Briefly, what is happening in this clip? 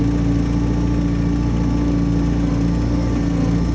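Diesel engine of a Jacobsen HR-5111 rotary ride-on mower running at a steady speed while the machine is driven.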